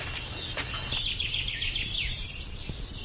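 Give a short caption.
Small birds chirping.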